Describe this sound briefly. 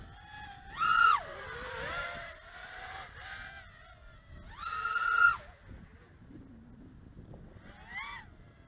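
HGLRC Sector 5 V3 FPV quadcopter's brushless motors, on a 6S battery, whining in flight as the throttle is worked. The pitch sweeps up and down in three surges.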